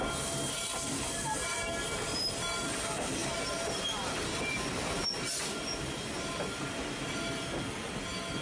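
Passenger coaches rolling past on the track, their steel wheels running on the rails with a steady squeal. A sharp click comes about halfway through.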